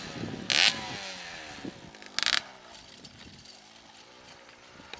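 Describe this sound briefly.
Dirt bike engine revving up and down as it climbs a steep dirt trail, growing fainter as the bike pulls away.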